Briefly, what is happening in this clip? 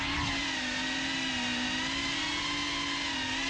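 GEPRC CineLog 35 cinewhoop's brushless motors and ducted propellers buzzing in flight, a steady pitched drone with several overtones whose pitch wavers gently up and down as the throttle changes.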